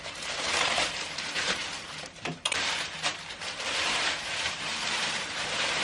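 Plastic packaging rustling and crinkling as it is pulled off a new cot mattress, in two long stretches with a short pause between them and a few sharp crackles.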